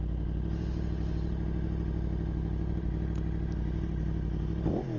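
2015 Yamaha R1's crossplane inline-four idling steadily, then revved briefly near the end, the pitch rising and falling.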